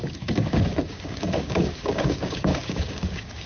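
Boiled shrimp, potatoes and other boil ingredients tumbling out of a perforated boil basket onto a tray: an irregular scatter of soft thuds and knocks, with a couple of sharper knocks near the end.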